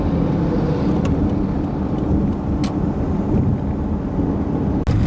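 Steady low road and engine rumble heard inside a moving car at highway speed, with a few faint clicks. It cuts out for an instant near the end and returns louder.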